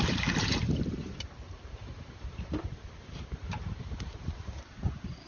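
Water pouring in a thick stream into a large aluminium pot, splashing loudly and stopping about half a second in. A few faint taps follow.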